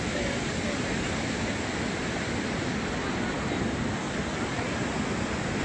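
Steady roar of Niagara Falls: an even rushing noise that does not change.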